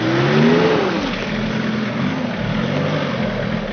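4x4 vehicle's engine revving up for about a second and then easing off, its revs rising and falling unevenly after that as it drives off-road.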